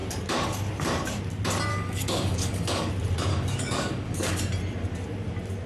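Sharp metal knocks and clinks, about two a second and somewhat irregular, from truck torque rod parts and bushings being worked and tapped by hand, over a steady low hum.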